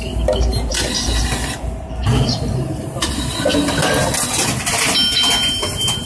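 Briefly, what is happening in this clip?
Reverse vending machine taking in plastic bottles.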